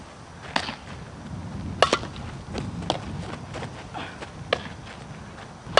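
Softball infield practice: sharp cracks and pops of the ball struck by a bat and smacking into leather gloves, about five sharp strikes a second or so apart, the loudest about one and a half seconds in and near the end.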